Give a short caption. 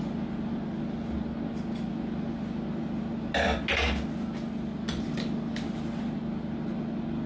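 Grooming scissors snipping faintly at a dog's paw fur over a steady low hum.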